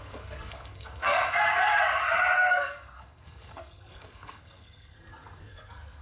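White rooster crowing once, a single call of nearly two seconds starting about a second in.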